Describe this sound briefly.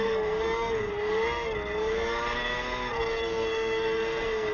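Snowmobile engine running at speed.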